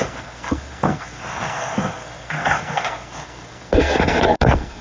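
Handling noise from a phone being moved about: a few soft knocks and rustles, then a louder burst of rustling and knocking about four seconds in.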